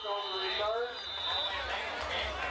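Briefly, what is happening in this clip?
Football spectators' crowd chatter: several people talking and calling out at once, over a steady low rumble.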